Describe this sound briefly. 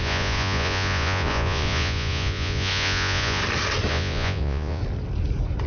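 A soapy sponge squeezed and kneaded by gloved hands in a basin of thick suds.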